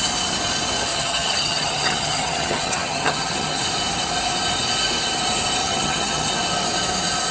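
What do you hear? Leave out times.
Puffing Billy steam locomotive 7A with steam up, hissing steadily with several high, even whistling tones over the hiss.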